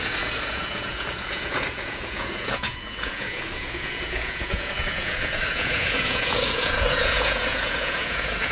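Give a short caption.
LEGO train driven by an EV3 Mindstorms motor running along plastic LEGO track.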